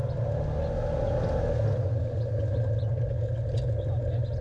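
Off-road vehicle's engine running steadily as it drives along a dirt trail, a deep, even drone.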